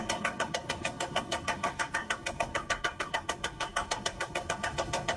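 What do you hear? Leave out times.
Metal spatula and masher clattering against a large flat iron griddle (tawa) as pav bhaji is mashed and stirred.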